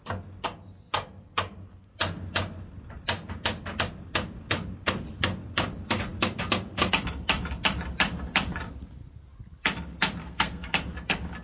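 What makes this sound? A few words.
hammer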